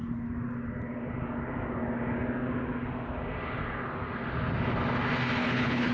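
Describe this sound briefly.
Air Tractor 301 crop duster powered by RED's twin-turbo V12 diesel, making a low pass toward the microphone. The steady engine note grows louder.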